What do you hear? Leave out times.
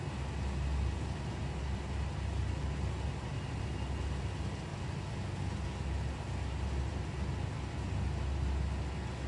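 Steady low mechanical rumble of a running engine.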